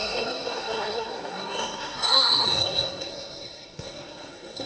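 Basketball game sounds on an indoor court: the ball bouncing, short high squeaks of sneakers, and faint voices behind, with a louder high squeak a little over two seconds in.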